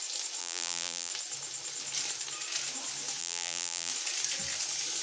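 A spoon stirring and scraping masala frying in an aluminium pot, with a faint sizzle.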